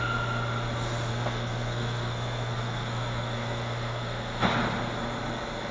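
R179 subway train coming to a stop at the platform. A steady high whine fades out within the first second, leaving a steady low hum from the standing cars. A short, loud burst of noise comes about four and a half seconds in.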